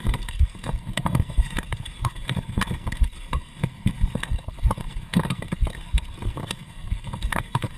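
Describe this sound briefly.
Mountain bike ridden fast over rough dirt singletrack, picked up by a camera mounted on its handlebars: a constant, irregular rattle and knocking of the bike and camera mount over bumps, over a steady low rumble from the tyres and wind.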